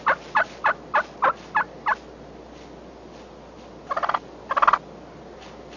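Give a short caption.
Wild turkey calling.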